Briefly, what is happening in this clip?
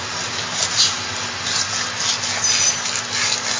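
Serrated fillet knife cutting and scraping through a yellowtail snapper on a wooden cutting board in short, irregular strokes, over a steady low hum.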